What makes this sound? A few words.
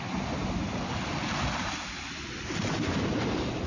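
ocean surf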